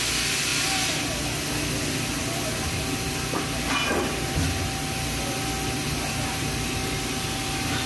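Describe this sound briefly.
Samsung 6TL CNC lathe's hinged-steel-belt chip conveyor running steadily under a constant machine hum with a faint whine, with an occasional clank now and then.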